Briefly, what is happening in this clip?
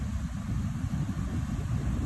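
Heavy post-typhoon surf breaking and washing up a stony beach, with wind buffeting the microphone.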